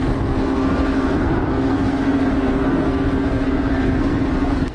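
Boat engine running steadily at speed, with the rush of wind and water as the hull moves across the sea: a constant droning hum. It cuts off suddenly a little over four and a half seconds in, leaving only faint water and wind.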